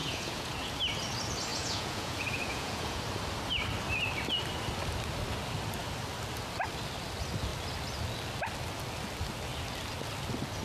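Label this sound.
turkey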